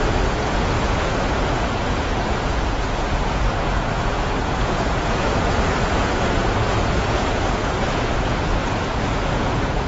Gushan, Kaohsiung - The sound of the waves